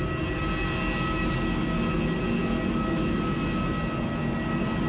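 Steady jet aircraft turbine noise on an airport apron: a constant rumble with a high whine of several held tones, with wind buffeting the microphone.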